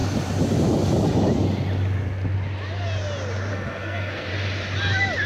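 Ocean surf washing up the beach with wind on the microphone, loud at first and dropping away about one and a half seconds in; faint voices after that.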